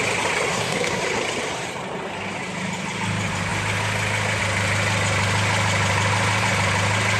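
Modified 2.0-litre Ford Pinto SOHC four-cylinder engine with twin side-draught carburettors, idling cold just after its first start in six months. It runs steadily, dipping a little in level for a moment about one and a half seconds in.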